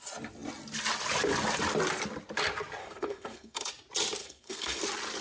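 Soapy dishwater being poured between a metal pot, a plastic bucket and a kitchen sink, gushing and splashing in uneven pours, with a few sharp knocks along the way.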